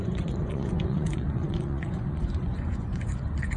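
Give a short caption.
A dog chewing a raw chicken leg quarter, with irregular crunches of bone between its teeth, over a steady low rumble.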